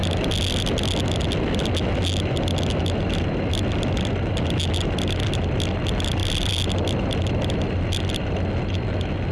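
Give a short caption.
Steady wind and road noise from a two-wheeler on the move, with a constant low hum. A high insect buzz comes and goes several times over the top.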